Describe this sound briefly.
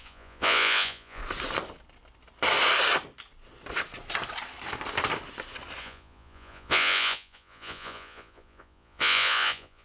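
Fixed-blade knife with a 14C28N steel blade slicing through a hand-held sheet of printer paper.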